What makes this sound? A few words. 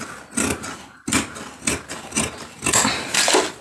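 scissors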